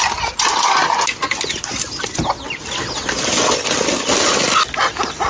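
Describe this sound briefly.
A flock of chickens clucking and calling in irregular bursts.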